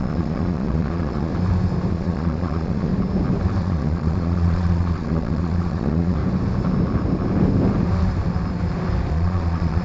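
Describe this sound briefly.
F450 quadcopter's electric motors and propellers humming steadily, heard from its own onboard camera, the pitch wavering slightly as the motors adjust, with wind noise rushing over the microphone. The quad is coming down under return-to-home.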